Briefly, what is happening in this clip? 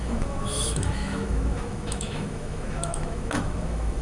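Scattered clicks of a computer mouse and keyboard being worked.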